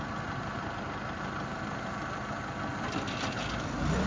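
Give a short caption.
Small tracked rice combine's engine running as the machine drives over the stubble.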